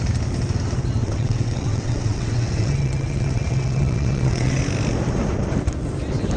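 ATV engine running steadily under way on a gravel trail, a low drone, with tyre and trail noise heard from a helmet-mounted camera.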